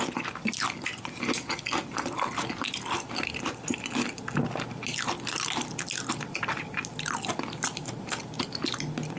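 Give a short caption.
Crispy battered fried king prawn bitten and chewed close to the microphone.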